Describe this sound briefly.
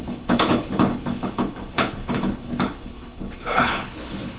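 Hard knocks and clinks of a porcelain toilet tank being handled.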